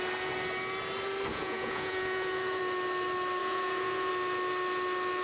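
Wet/dry shop vac running steadily, a constant motor whine over the rush of air, as its hose sucks debris out of an air conditioner's insulation.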